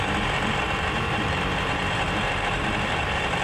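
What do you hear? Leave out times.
Dirt bike engines revving on a motocross track, their pitch rising and falling several times over a steady engine drone.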